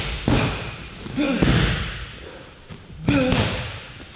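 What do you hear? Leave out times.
Gloved punches and kicks landing hard on Muay Thai pads and focus mitts, six heavy irregular thuds, each with a forceful voiced exhale from the fighter.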